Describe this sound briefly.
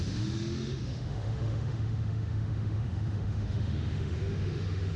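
Motor vehicle engine revving over and over, its pitch rising and falling above a steady low rumble, with loud bursts of hiss in between.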